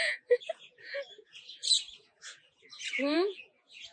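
Small birds chirping in short, scattered calls, with a brief vocal sound from a person about three seconds in.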